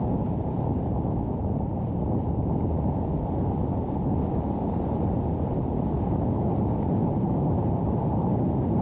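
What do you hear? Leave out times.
Strong wind roaring over the microphone on an exposed snowy fellside, a steady low rumble with no let-up.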